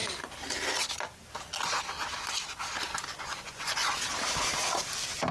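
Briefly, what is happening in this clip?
A padded plastic mailer being torn open and handled.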